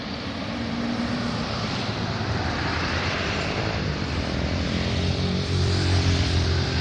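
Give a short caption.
Roadside traffic: cars, motorcycles, a bus and trucks passing close by, their engine and tyre noise rising and fading as each goes past.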